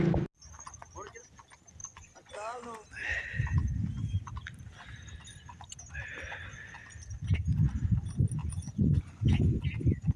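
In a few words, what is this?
animal cart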